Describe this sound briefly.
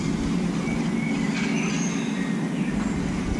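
Baitcasting reel cranked steadily to retrieve a lure, a continuous low whirring.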